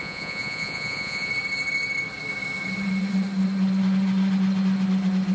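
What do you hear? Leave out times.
Metal lathe running with a parting tool cutting into an aluminium bar, with a steady whine from the cut.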